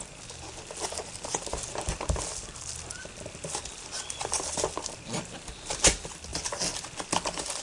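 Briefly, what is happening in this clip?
A cardboard box and clear plastic packaging being handled and unwrapped by hand: irregular crinkling with many sharp crackles and clicks.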